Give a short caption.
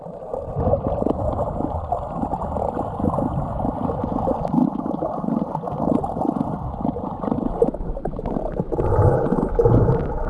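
Muffled underwater water noise, a steady rushing and gurgling heard through an action camera's waterproof housing while snorkeling.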